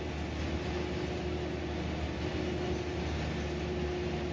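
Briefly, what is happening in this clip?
Mercedes-Benz O345 Türk city bus underway, its diesel engine and drivetrain giving a steady drone with a faint whine that comes and goes.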